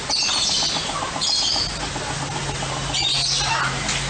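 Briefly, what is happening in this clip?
Small birds chirping in short, irregular high-pitched bursts.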